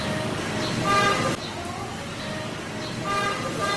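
Vehicle horns honking twice, each about half a second long, about a second in and again near the end, over steady street traffic noise.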